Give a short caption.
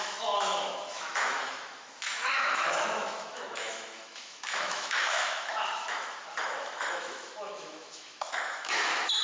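Table tennis rallies: the celluloid ball clicking off bats and the table, ringing in a large hall.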